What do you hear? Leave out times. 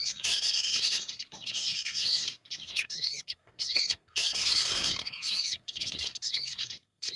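Bird-lure recording of small songbirds: a looped mix of prinia calls (prenjak and hill prinia) with other small garden birds. Rapid, high chirping phrases come in dense bursts separated by brief pauses.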